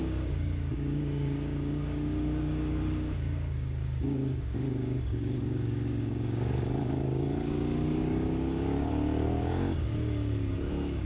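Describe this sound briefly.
Adventure motorcycle engine pulling the bike along a gravel dirt road. The revs rise and fall repeatedly, dropping back sharply a few times as the rider eases off or shifts.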